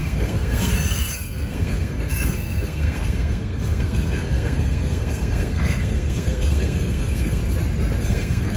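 Freight train hauled by a 2ES6 electric locomotive running along the line, with a steady low rumble of wheels on rail. A brief high squeal from the wheels comes about half a second in.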